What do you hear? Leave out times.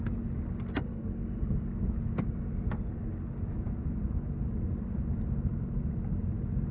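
Sea-Doo personal watercraft engine running steadily underway, a constant hum with a steady low tone. A few sharp clicks sound over it.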